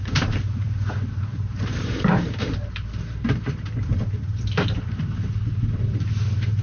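Scattered knocks and bumps of objects being handled and set down, the loudest a little over one and a half seconds in, over a steady low hum.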